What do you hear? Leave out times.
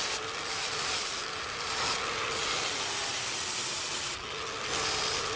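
Angle grinder grinding steel, a steady harsh grinding noise.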